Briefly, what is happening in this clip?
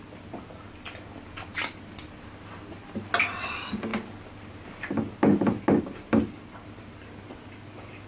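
Close-miked eating sounds: wet chewing and lip-smacking with scattered short clicks and taps, coming in a few denser clusters.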